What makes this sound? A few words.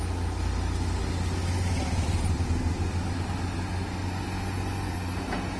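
excavator engine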